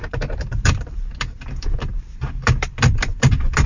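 Car key jiggling in the glove box lock of a BMW E46 and the plastic latch handle being tugged: a string of irregular clicks and rattles, busier near the end. The glove box is stuck and won't open.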